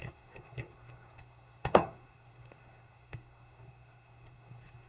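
Small metallic clicks and ticks as the screw of a Springfield XDM's adjustable rear sight is turned out with a slotted screwdriver, with one sharper click about two seconds in.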